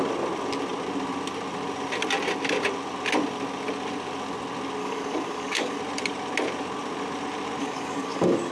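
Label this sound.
machine gun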